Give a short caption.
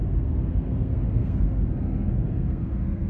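Car driving on a wet, snowy road, heard from inside the cabin: a steady low rumble of engine and tyres.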